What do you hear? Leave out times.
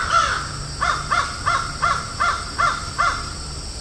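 Harsh bird cawing in bouts of quick repeated notes, five bouts with pauses between them.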